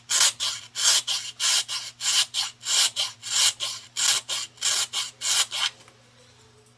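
Needle file rasping back and forth in the lower screw hole of a G10 pistol grip panel, about three strokes a second, stopping about two-thirds of the way through. The file is taking material off the top of the hole so the grip can sit flush on the frame.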